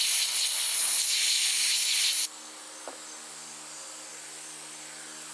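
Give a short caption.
Aerosol spray can hissing into a fuel tank's shutoff valve to clean out a valve that barely lets fuel through.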